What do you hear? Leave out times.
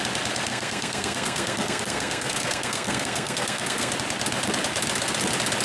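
A long burst of full-auto rifle fire from an HK G3-type rifle.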